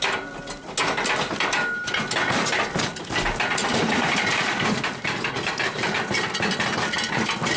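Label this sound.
cart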